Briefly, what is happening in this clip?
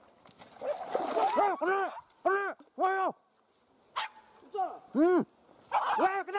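Hunting dogs barking in short groups of sharp barks, several times over, at an animal holed up in a den. A longer run of higher yelps comes later.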